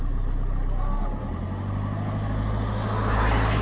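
A vehicle engine running steadily with a low hum that shifts slightly about one and a half seconds in. Near the end a loud rushing hiss swells up over it.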